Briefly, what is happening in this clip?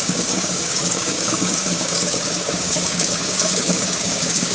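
Heavy rain pouring down onto a concrete courtyard and tiled roofs: a steady, dense hiss of falling water and splashing.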